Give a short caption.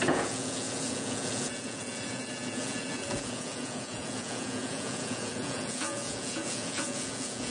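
Kitchen tap running hard onto a cast iron skillet in a steel sink: a steady rush of water that starts and stops abruptly. Shorter, quieter stretches of other kitchen sound are cut in before and after it.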